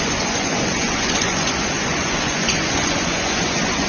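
Heavy downpour of rain falling on pavement and parked cars: a steady hiss with a few faint drop ticks.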